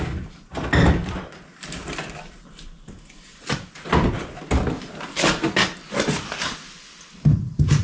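Irregular metal clunks and knocks as the Honda Big Red 300 quad's engine is worked loose and lifted out of its frame.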